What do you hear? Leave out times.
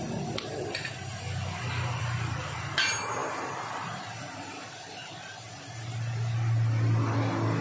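Several sharp metallic clicks and clinks from work on a car wheel's valve.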